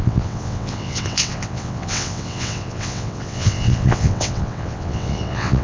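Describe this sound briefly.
Short, high-pitched animal calls repeat several times, over footsteps and handling noise.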